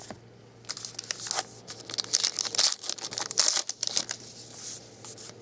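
A trading card pack wrapper being torn open and crinkled by hand: a dense run of crackling and tearing from about a second in, dying away past the middle.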